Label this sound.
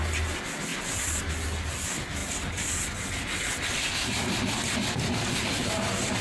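rubbing on wood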